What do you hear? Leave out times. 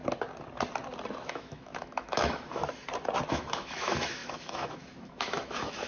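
Clear plastic action-figure packaging being cut and pried open, a run of irregular crackles, clicks and snaps of hard plastic.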